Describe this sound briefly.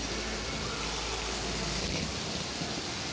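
Fireworks going off without a break: fountains of sparks and crackling effects make a dense, steady hissing crackle.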